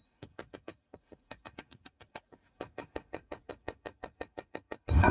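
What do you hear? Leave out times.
Small electric buffing-wheel motor humming steadily, with a couple of sharp clicks as a brass spoon blank is pressed to the spinning buff.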